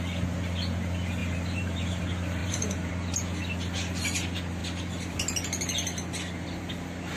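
Caged lovebirds chirping and chattering in short, high calls, with a quick run of sharp chirps a little past halfway, over a steady low hum.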